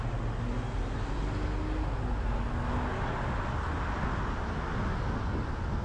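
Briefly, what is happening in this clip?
Steady city traffic and road noise from a moving car, with a deep wind rumble on the microphone.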